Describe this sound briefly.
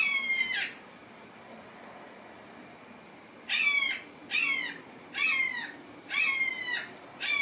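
Domestic cat meowing repeatedly.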